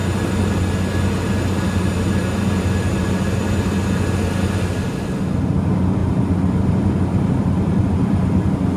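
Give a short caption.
Cabin noise of a de Havilland Single Otter floatplane in cruise: a loud, steady engine and propeller drone.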